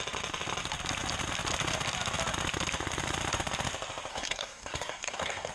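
Paintball markers firing rapid strings of shots, many pops in quick succession, thinning to scattered single shots about two-thirds of the way through.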